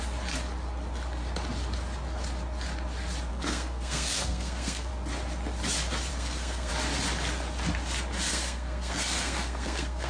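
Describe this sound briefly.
Arc'teryx Pack Shelter M nylon rain cover rustling and its webbing straps and buckles being handled as it is fitted over a backpack.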